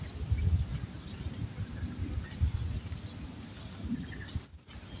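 Blue-crowned hanging parrot (serindit) calling with thin, high-pitched notes: one call at the start, a quick run of about six short notes just under three and a half seconds in, and a louder call about four and a half seconds in.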